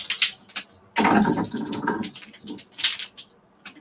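Takadai tama (weighted braiding bobbins) clicking and knocking together as they are lifted and moved across the stand, with a longer, louder clatter about a second in and a few more clicks near the end.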